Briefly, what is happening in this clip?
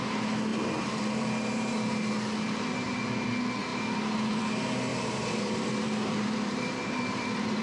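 Vacuum cleaner running steadily: a motor hum over a rush of air, its pitch shifting slightly now and then.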